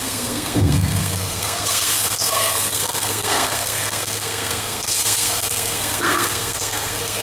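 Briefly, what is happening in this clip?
Masoor dal fritters (bora) sizzling and crackling in hot mustard oil in an aluminium kadai as lumps of batter are dropped in by hand.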